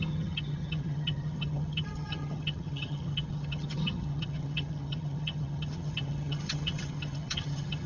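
Inside a car's cabin in slow traffic: steady low engine and road rumble, with the turn-signal indicator ticking evenly, about two and a half ticks a second.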